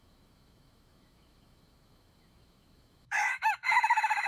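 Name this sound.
rooster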